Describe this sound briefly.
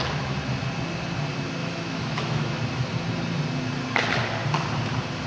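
Steady low hum of an indoor training hall's ventilation, with a few sharp knocks of a baseball.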